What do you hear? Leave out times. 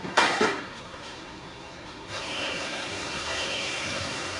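Metal bowls and dishes clattering in a restaurant kitchen.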